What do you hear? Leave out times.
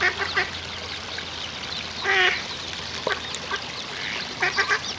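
Mallard ducks calling, ducklings and their mother: many short, sharp calls scattered throughout, over a faint low hum.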